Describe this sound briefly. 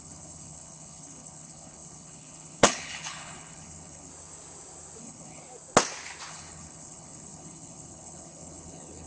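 Insects chirring steadily.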